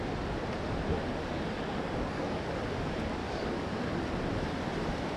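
Ocean surf washing on a beach: a steady, even rush of noise.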